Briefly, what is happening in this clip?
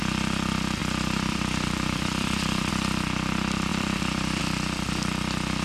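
An engine running steadily at an even speed.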